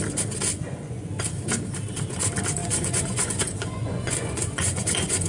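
Bottle gourd (lauki) being grated on a plastic hand grater: repeated rasping strokes, several a second, with two brief pauses.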